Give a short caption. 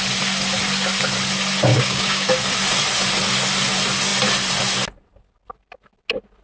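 Blended chili paste (sambal) sizzling as it hits hot oil in a nonstick wok.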